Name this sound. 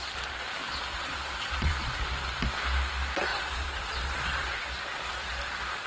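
frying pan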